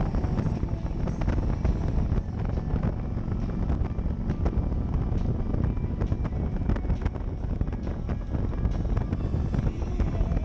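Touring motorcycle running at a steady cruise down the road, its engine note mixed with heavy wind noise on the helmet-mounted microphone.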